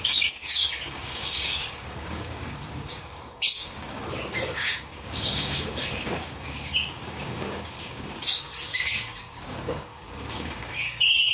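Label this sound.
lovebird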